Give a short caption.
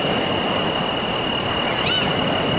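Sea waves washing in.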